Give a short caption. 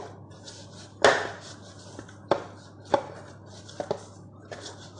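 Bread dough being kneaded by hand in a plastic tub: about a dozen irregular thuds and slaps as the dough is pushed and turned against the container.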